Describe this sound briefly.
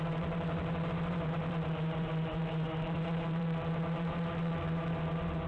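Blade 350 QX quadcopter's four electric motors and propellers buzzing steadily in flight, loud and close through the camera mounted on the craft, with several pitches drifting slowly up and down as the motor speeds change.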